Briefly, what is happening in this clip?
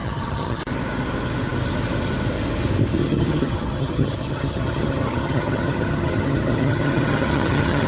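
New Holland CX6080 combine harvester, with a 6.7-litre six-cylinder diesel, running steadily while harvesting corn.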